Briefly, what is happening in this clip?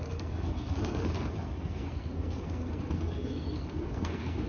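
A flock of domestic racing pigeons cooing together, with scattered bursts of wing flapping as they bathe. A steady low hum runs underneath.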